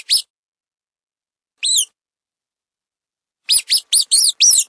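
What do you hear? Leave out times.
Mouse squeaking: short, high-pitched squeaks in quick runs of several at a time, with a few single squeaks between the runs.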